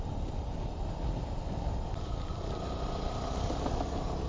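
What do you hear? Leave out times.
Motorcycle riding at speed: a steady, loud rush of wind and road noise over the running engine.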